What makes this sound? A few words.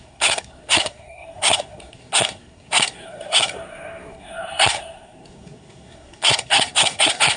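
airsoft rifle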